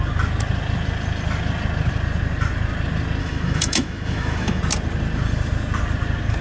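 Fiat van's engine idling with a steady low rumble, heard from inside the cab. Two sharp clicks about three and a half and four and a half seconds in, the first one the loudest.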